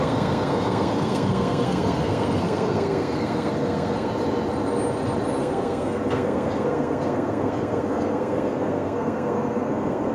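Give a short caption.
VGF Pt-type tram heard from inside the passenger car.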